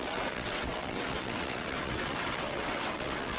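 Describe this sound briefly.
Jet engines of a twin-engine Airbus A330 airliner coming in to land and touching down, a loud, steady rushing noise.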